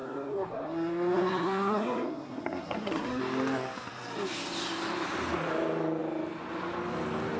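Performance car engines accelerating and passing one after another, the engine pitch rising and falling several times.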